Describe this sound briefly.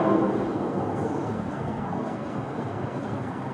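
Bombardier R62A subway train moving slowly along the elevated track.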